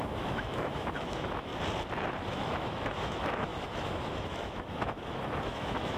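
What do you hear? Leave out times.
Wind buffeting the microphone: a loud, steady rushing rumble.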